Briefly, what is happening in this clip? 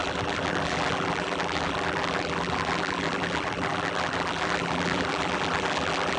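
Ocean surf, a steady rush of waves breaking and washing in, with wind on the microphone.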